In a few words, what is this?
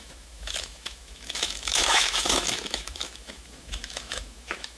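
card pack wrapper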